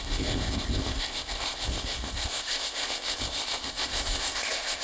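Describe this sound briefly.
Rapid, evenly repeated rasping strokes of a hand tool, with a few sharper clicks among them.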